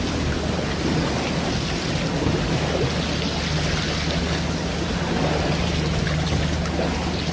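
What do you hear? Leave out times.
Steady rushing, trickling water.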